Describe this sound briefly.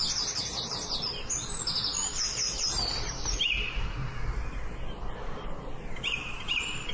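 Several songbirds singing at once: a chorus of chirps and quick runs of repeated notes, with a couple of short lulls.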